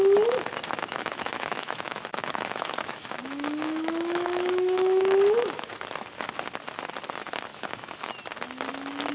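Spotted hyena whooping: long calls that rise slowly in pitch and then sweep sharply up at the end. One call ends just after the start, a second runs from about three and a half to nearly six seconds in, and a third begins near the end. Underneath is a patter of rain on the vehicle's rain roof.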